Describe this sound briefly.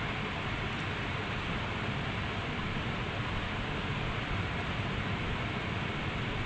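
Steady hiss of background room noise.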